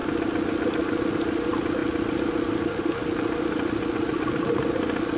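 Underwater sound picked up by a camera in its housing: a steady, finely pulsing low drone runs through nearly the whole stretch over a hiss, with scattered faint clicks.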